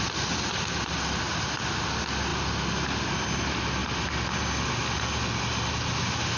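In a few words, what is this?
fire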